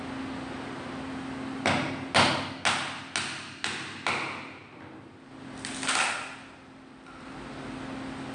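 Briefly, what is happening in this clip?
Claw hammer striking a steel chisel to cut old solid-wood parquet strips out of a floor. The blows come in quick runs with pauses between, over a steady low hum.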